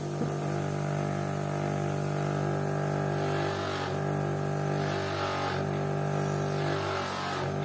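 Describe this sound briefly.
Wolf 8-inch bench grinder with a cotton buffing wheel running at speed: a steady motor hum.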